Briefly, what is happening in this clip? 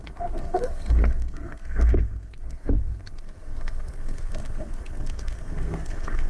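Underwater GoPro audio: a muffled low rumble of water moving over the camera, with scattered sharp knocks and clicks as a speared dentex and the speargun are handled close to it.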